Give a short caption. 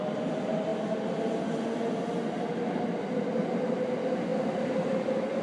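Limited express electric train pulling away and accelerating past, its motor whine rising steadily in pitch. The sound swells as the cars go by, over the running noise of the wheels.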